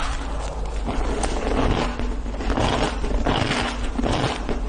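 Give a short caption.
A block of pressed shaved ice being bitten and chewed.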